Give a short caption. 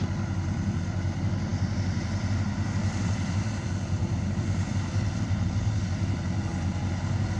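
Balkar B525 combine harvester running steadily while cutting wheat.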